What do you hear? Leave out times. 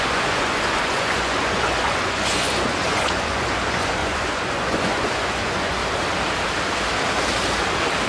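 Shallow sea water washing softly over a flat sandy beach as the tide comes in.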